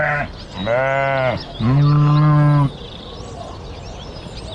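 Sheep bleating: three long bleats in a row, each lasting about a second, in the first three seconds.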